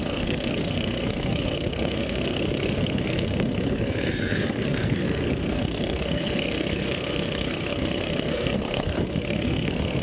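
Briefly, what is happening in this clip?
Sodi SR4 racing kart's engine running continuously at race pace, heard close from the kart itself, with a heavy rumble of rushing air on the microphone.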